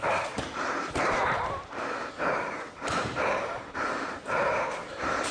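A sparring fighter's heavy, rapid breathing close to the microphone, about two huffing breaths a second in a steady rhythm.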